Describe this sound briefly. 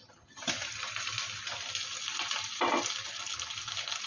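Marinated chicken in a curd-and-cream gravy sizzling in a frying pan while a spoon stirs it, with occasional sharp knocks of the spoon against the pan.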